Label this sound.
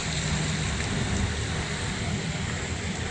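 wind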